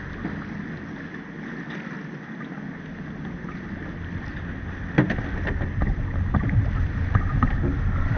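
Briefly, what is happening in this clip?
Wind rushing over the microphone and water noise aboard a sailboat under way.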